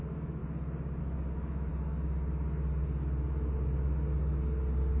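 Steady low rumble with a hum, slowly growing louder.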